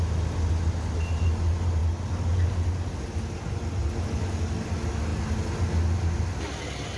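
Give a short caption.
City bus engine running with a steady low drone, mixed with road and traffic noise heard from inside the open-windowed bus as it drives along.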